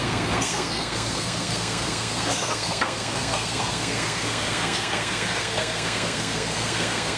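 Steady car assembly plant floor noise: a low machinery hum under an even hiss, with two brief falling high-pitched squeaks, about a half and two and a half seconds in.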